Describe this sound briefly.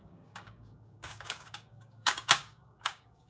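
Small clear plastic drill containers and their snap lids clicking and clattering on a table as round resin diamond-painting drills are poured into them and shaken.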